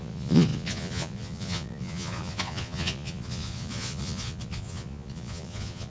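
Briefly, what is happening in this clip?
Paper sheets handled and laid down on a tabletop: faint scattered rustles and crisp ticks.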